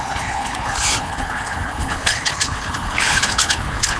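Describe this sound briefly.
Home-made six-wheeled RC car's drivetrain clicking and ratcheting as it creeps and turns on gritty concrete, with short scrapes of tyres on grit.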